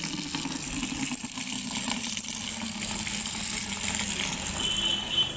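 Water running from a tap in a steady stream into a plastic bucket, splashing into the water already in it; the splashing thins a little near the end.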